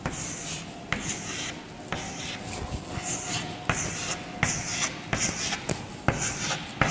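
Chalk drawing small circles on a blackboard: a string of short scratchy strokes, each starting with a light tap as the chalk meets the board, about one circle a second.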